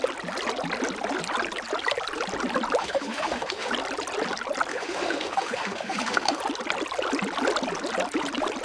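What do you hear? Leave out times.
Gentle lake waves lapping, a steady wash of small splashes and trickles with no large breaking swells.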